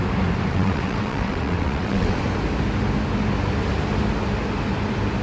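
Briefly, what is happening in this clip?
Steady road-traffic noise: an even low rumble with hiss and no single distinct vehicle or event.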